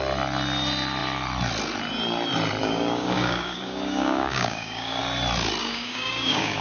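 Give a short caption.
Electric Align T-Rex 600E RC helicopter in flight: rotor blades and motor whine.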